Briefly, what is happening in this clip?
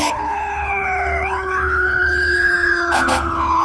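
Fire truck sirens wailing, several at once, rising and falling out of step with one another.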